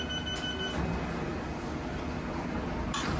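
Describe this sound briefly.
London Underground S8 Stock train at a station: a quick run of door-closing beeps.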